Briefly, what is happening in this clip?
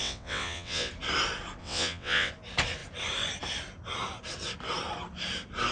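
A man breathing hard and fast in rhythmic gasps, worn out more than five minutes into a set of burpees.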